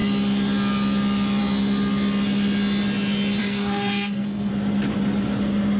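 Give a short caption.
Woodmaster 725 planer with a helical cutterhead running while a hardwood board feeds through.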